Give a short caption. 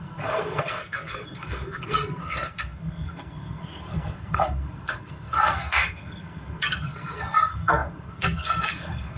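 A spoon scraping and knocking against the sides and bottom of a steel pan while stirring vermicelli in milk. It comes in irregular strokes, with a few sharper clinks.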